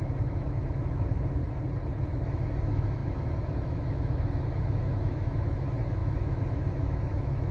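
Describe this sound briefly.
Steady low rumble inside a car's cabin, with no breaks or sudden sounds.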